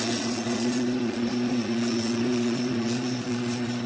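Overhead garage door opener motor running with a steady hum, then cutting off suddenly near the end. The opener has been disconnected from the door, so it runs without lifting it.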